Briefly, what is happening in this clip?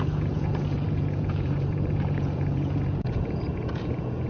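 A steady low engine hum.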